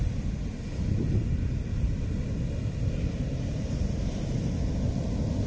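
Steady noise of waves breaking in the shorebreak and foam washing up the beach, mixed with wind rumbling on a phone's microphone.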